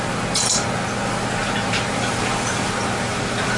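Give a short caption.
Glass beakers being handled while oil is added: a few light clicks and clinks of glass.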